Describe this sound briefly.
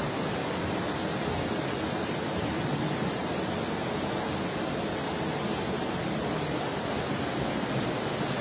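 Steady rushing of a river in violent flood, its muddy water laden with cut logs.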